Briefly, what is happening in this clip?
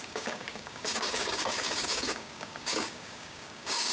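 Clear plastic blister packaging crinkling and crackling as it is pulled open.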